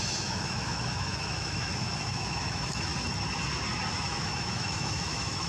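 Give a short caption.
Steady outdoor background noise: a low rumble with a thin, steady high-pitched whine above it, and a few faint clicks.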